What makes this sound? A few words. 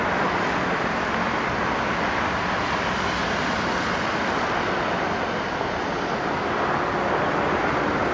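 jet engine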